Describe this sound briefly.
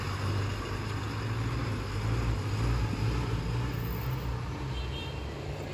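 Road traffic close by: vehicle engines running with a steady low drone, including a heavy truck passing.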